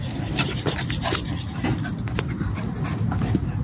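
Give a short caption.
Small dogs moving about and sniffing on brick paving and gravel: faint scattered clicks and light taps.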